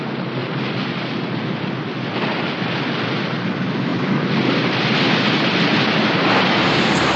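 A rushing, wind-like noise with no distinct events, swelling steadily louder.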